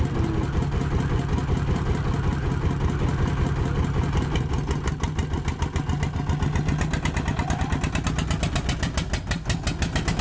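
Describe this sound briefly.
Small engine of a rice threshing machine running steadily with a rapid, even thudding.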